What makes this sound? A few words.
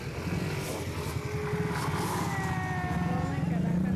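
motorcycle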